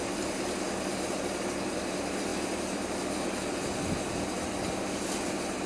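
Kubota turbo diesel engine of an enclosed truck-mounted sewer jetter running steadily, throttled down to cool, while its hydraulic hose reel draws the jetting hose back in.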